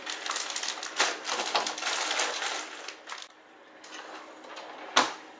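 Plastic bags of bread crusts rustling and crinkling as they are packed into a freezer drawer, with a sharp knock about four and a half seconds in.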